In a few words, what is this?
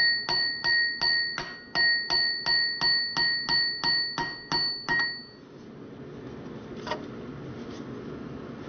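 hammer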